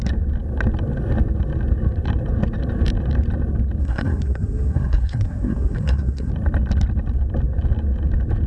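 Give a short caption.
Mountain bike riding over a rough dirt track, heard from a bike-mounted action camera: wind on the microphone and a steady low rumble from tyres and frame, with frequent sharp rattles and knocks as the bike jolts over bumps.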